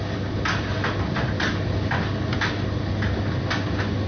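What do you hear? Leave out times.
Indesit IDC8T3 condenser tumble dryer running, a steady motor hum with irregular clicks and knocks of the load tumbling in the drum.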